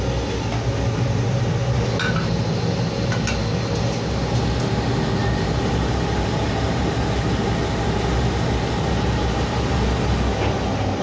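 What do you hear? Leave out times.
Steady low hum of a plate-moulding press and its motor running in a small workshop. Scattered clicks and knocks from handling moulds and plates sound over it.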